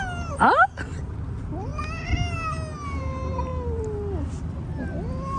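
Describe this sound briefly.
Stray cat meowing again and again. A short meow comes first.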